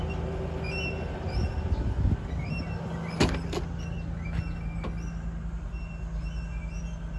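Steady low hum of an idling engine, with a few knocks and bumps about one and a half seconds in and a single sharp metallic click of the Kubota combine's cab door about three seconds in.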